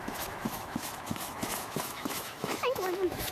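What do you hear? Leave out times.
Children's voices shouting and calling in the background, with no clear words, over a steady low rumble.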